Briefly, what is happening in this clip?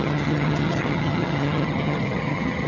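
Heavy diesel earthmoving machinery, excavator and bulldozers, running steadily, with a few sharp knocks scattered through.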